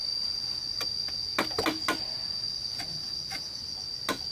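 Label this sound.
tool strikes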